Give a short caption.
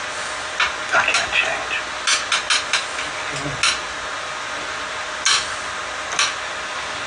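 Screwdriver with a plastic handle and metal shaft clattering and tapping on a glass tabletop as a kitten bats it about, in irregular sharp clicks.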